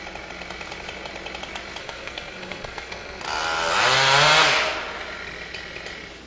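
Chainsaw revved once, about three and a half seconds in, for a second and a half, its pitch rising and then dropping back, over a steady faint whine.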